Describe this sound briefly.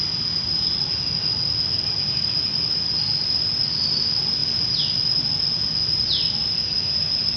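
Insects chirring in one steady high note over a low background rumble.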